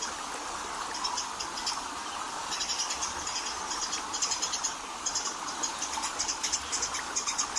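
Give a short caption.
Small waterfall running steadily over granite rock, a continuous rushing of water. Over it, a rapid high-pitched trilling chorus pulses on and off, breaking off several times.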